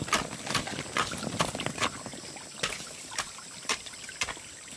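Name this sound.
knocking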